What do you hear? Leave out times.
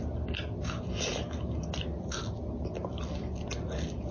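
A person biting into and chewing a KitKat chocolate wafer bar, with many small, irregular crisp crunches from the wafer.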